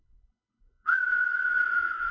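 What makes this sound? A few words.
whistling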